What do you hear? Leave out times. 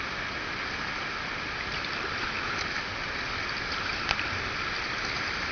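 Whitewater river rapids rushing, steadily growing louder, with a few light knocks.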